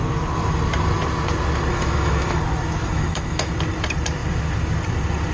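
A vehicle engine idling steadily with a low rumble, with a few light, sharp clicks a little past the middle.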